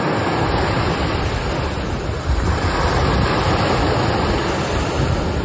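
Ocean surf washing onto a sandy beach: a steady rush of breaking waves that swells a little around the middle.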